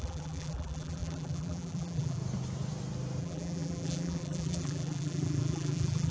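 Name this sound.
vehicle engine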